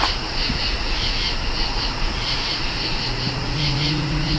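Crickets chirping at night in a steady pulsing chorus, over a low rumble. A low steady hum comes in about three seconds in.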